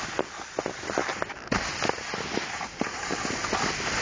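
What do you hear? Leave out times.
Footsteps crunching through a thin layer of snow on rough grass while walking with the camera, with a constant rushing noise underneath.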